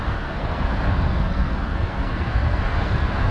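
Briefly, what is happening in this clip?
Wind buffeting the microphone in a steady rumble over the wash of surf breaking on the beach.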